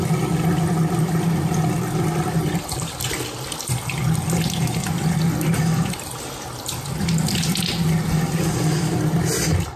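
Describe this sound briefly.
Bathroom sink tap running steadily.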